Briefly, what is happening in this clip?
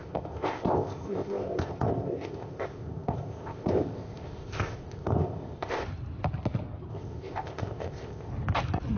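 Tennis ball being struck with a racket and bouncing on an asphalt road.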